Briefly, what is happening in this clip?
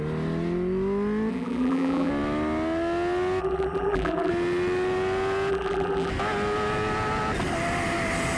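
Supercharged inline-four engine of a Kawasaki Ninja H2 pulling hard from low speed.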